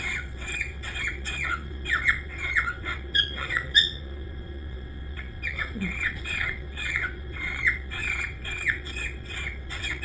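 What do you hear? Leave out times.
Grey cockatiel calling.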